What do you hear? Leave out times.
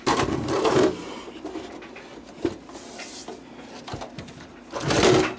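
Handling noise as a boxy stereo amplifier is turned over and shifted about on a wooden bench: several short bursts of scuffing and knocking.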